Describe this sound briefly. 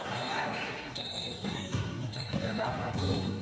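Gym sounds of a high school basketball game: a basketball bouncing on the hardwood floor amid shouting voices, echoing in the large hall.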